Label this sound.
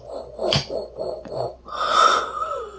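spoon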